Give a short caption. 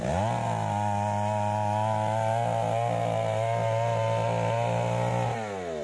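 Two-stroke chainsaw running at high revs, cutting into a tree trunk to fell it. The engine drops back and picks up again several times.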